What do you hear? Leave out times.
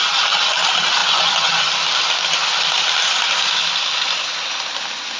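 Dapol N gauge HST model train running past on the track: a quiet whirr of the motor and a rattle of wheels on rail, with fine ticking, that swells as the train nears and fades away as it passes.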